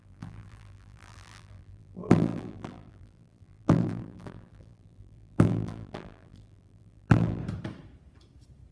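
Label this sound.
baseball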